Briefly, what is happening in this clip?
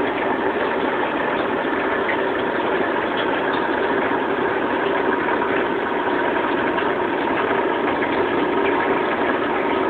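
Steady mechanical hum with hiss, unchanging throughout.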